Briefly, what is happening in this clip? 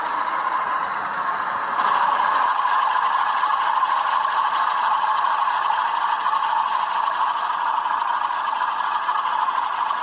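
Model train running with its wheels and body clattering over the track, heard through a small camera riding on the train, as a steady, noisy rattle.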